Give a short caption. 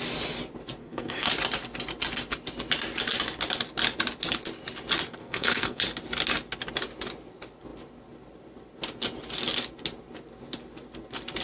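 Hands handling a large photo print and its backing sheet on a laminator table.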